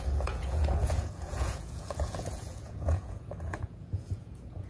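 Handling noise from a handheld camera being carried: a low rumble and scattered soft clicks and rustles.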